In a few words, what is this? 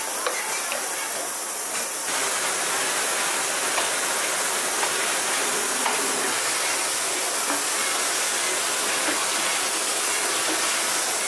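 bottling line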